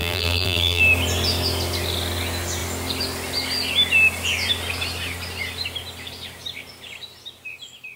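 Background soundtrack of small birds chirping over a steady low hum, fading out gradually to silence near the end.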